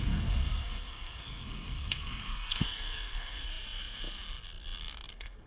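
Zipline trolley pulleys rolling along the steel cable: a steady whirring hiss with a faint tone that slowly falls as the rider slows. Wind rumbles on the microphone at first, a sharp click comes about two seconds in, and the sound dies away near the end as the trolley comes to rest.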